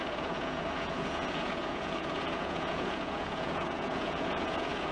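US Coast Guard MH-60 Jayhawk helicopter flying low overhead, its rotors and turbine engines loud and steady.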